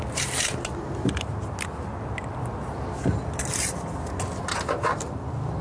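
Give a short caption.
Scattered light clicks and scrapes of a steel tape measure being extended and handled, and marks being made, inside a metal truck toolbox.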